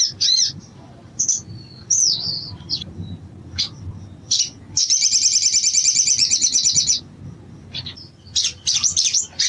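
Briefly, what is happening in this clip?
Olive-backed sunbird singing.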